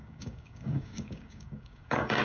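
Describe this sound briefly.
Metal carburetor parts and a screwdriver clicking, tapping and scraping on a wooden workbench as a twin Keihin CV carburetor rack is taken apart by hand. A few louder scrapes and clunks stand out among the light clicks.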